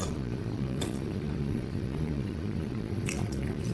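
A person chewing a mouthful of raw ground beef, with soft wet squishing and a few faint clicks.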